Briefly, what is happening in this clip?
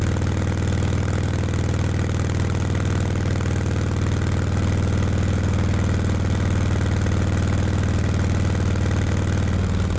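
Touring motorcycle engine running steadily under way, heard from on the bike, its pitch shifting down and up a few times as the revs change.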